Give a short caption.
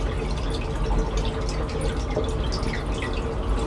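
Reef aquarium water trickling and bubbling steadily, with many small drips and pops over a low, constant rumble of running water.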